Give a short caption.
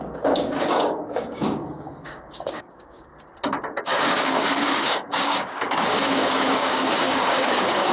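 Clinks and knocks of metal being handled.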